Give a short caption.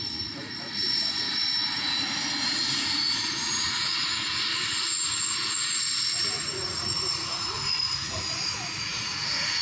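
Twin rear-mounted turbofans of a small business jet at taxi power, a high whine that slides up and down in pitch over a steady rush.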